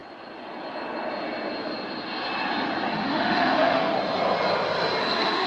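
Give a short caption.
Twin-engine jet airliner climbing out after take-off and passing overhead.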